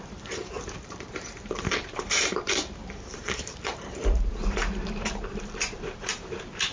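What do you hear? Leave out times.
Close-miked mouth sounds of eating parotta and chicken.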